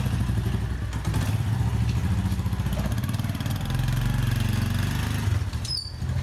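Small Honda motorcycle's single-cylinder four-stroke engine running and revving up twice as the bike pulls away. About five and a half seconds in it cuts off abruptly, followed by a few short high squeaks.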